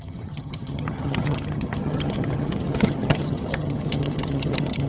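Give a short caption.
Wood campfire burning, with many small irregular crackles and pops over a steady low rumble.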